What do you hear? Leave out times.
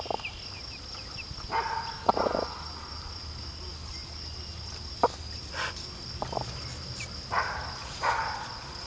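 A hen clucking softly and her chicks peeping in short, scattered calls, over a steady pulsing insect trill.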